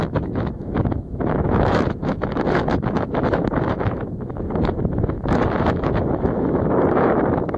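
Wind buffeting the camera's microphone in uneven gusts, with crackling rumble that swells about one and a half seconds in and again in the second half.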